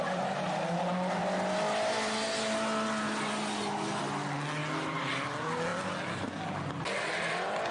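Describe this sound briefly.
Drift cars sliding through corners, their engines revving up and down over and over, with tyres squealing and skidding on the tarmac.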